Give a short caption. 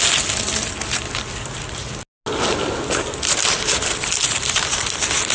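Dry fallen leaves rustling and crackling as a hand works through the leaf litter to pick a mushroom.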